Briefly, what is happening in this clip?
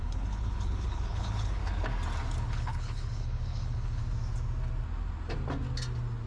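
Wheel-lift tow truck's engine running with a steady low rumble as the truck backs up to a parked car.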